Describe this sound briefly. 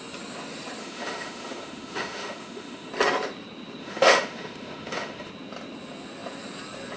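Hard plastic toy car knocked down onto a corrugated plastic sheet with one sharp clack.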